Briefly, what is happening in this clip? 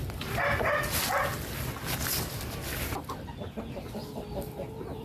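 Chickens clucking and calling.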